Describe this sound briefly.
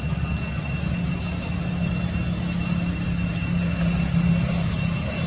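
Steady outdoor drone: two even, high-pitched tones over a low hum.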